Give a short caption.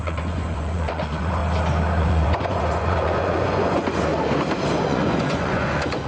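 A train running on the rails.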